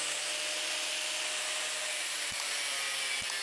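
Angle grinder with a cutting disc running at full speed, a steady high whine over a harsh hiss, cutting at a handlebar-end weight that is seized and could not be knocked off. Two brief clicks come about a second apart.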